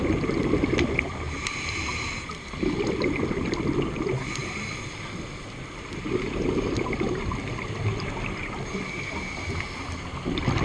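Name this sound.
scuba bubbles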